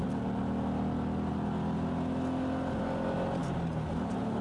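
BMW Z4 race car's engine heard from inside the cabin, driven hard on track, its pitch climbing just after the start and dipping and rising again near the end with the throttle and gears.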